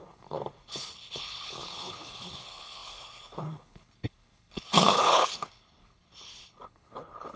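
A person blowing air into a rubber balloon: a long breathy blow, then a shorter, louder puff about four and a half seconds in, with small rubbery clicks and mouth noises between.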